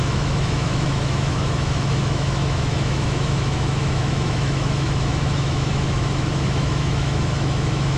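Helicopter in flight: steady engine and rotor noise with a strong, even low hum.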